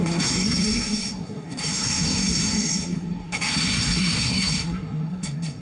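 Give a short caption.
Rorschach-Heiden-Bergbahn BDeh 3/6 electric railcar and its open observation cars rolling slowly into the station.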